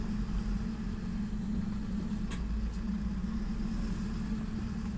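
Motor vehicle engine running steadily, a low drone with road rumble beneath it.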